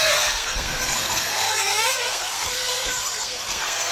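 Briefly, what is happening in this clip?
Several 1/8-scale nitro RC buggy engines buzzing at high revs, overlapping, their pitches rising and falling as the cars accelerate and brake around the track.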